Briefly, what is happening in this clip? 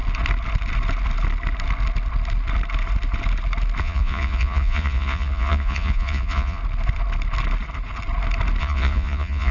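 Wind buffeting a bike-mounted action camera's microphone during a fast ride down a loose gravel track, with the tyres crunching over gravel and the frame and camera mount rattling. It runs steadily.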